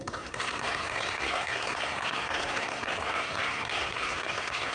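Audience applauding, breaking out just after the start and keeping up a steady patter of many hands clapping at the end of a speech.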